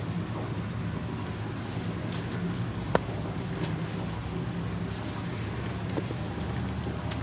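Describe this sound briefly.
A lump of powdery soil crumbled between the hands, grains and dust trickling and crunching softly, over a steady low background rumble.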